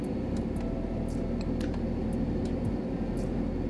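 Airbus A320neo cabin noise while taxiing after landing: a steady low rumble of engines and rolling gear, with scattered light clicks throughout.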